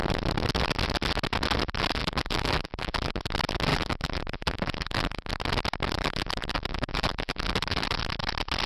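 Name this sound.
motorcycle wind noise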